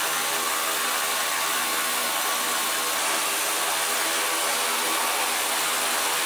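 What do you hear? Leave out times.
700-size electric radio-controlled scale helicopter hovering: a steady whine of its electric motor and drive gears over the rush of the spinning rotor blades, holding an even pitch.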